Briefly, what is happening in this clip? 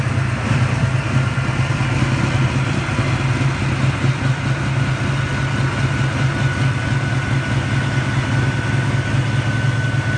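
A Mitsubishi S16R 16-cylinder V diesel engine running with a steady low drone and a high whine over it. After a long steady stretch.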